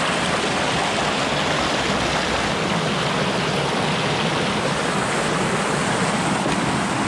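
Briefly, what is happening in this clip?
Mountain stream rushing steadily over rocks and small cascades. A few sharp knocks and clicks of prospecting gear being set down on the rocky bank.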